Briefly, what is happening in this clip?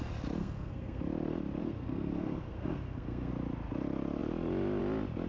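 Motocross dirt bike engine being ridden hard, revving up and dropping back again and again through the gears, heard close from the rider's helmet.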